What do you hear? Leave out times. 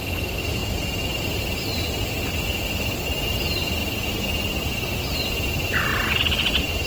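Lowland rainforest ambience.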